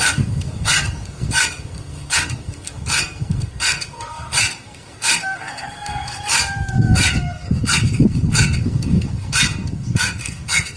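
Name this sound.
saw file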